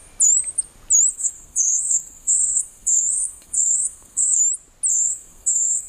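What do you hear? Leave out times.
Squirrel distress call being worked by hand.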